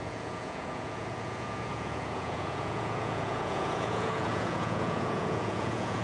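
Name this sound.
road traffic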